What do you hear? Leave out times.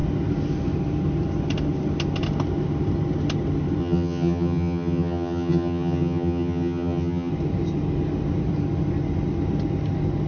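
Cabin noise of a Boeing 737-700 taxiing: the steady hum of its CFM56-7B jet engines at idle thrust.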